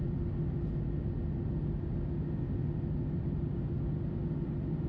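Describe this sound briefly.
Airbus A320 cabin noise heard from a seat by the wing: a steady rush of airflow with the CFM56 engines humming at a constant pitch.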